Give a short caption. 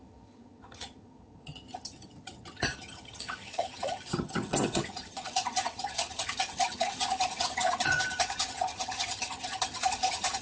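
Raw eggs being beaten by hand in a glass bowl.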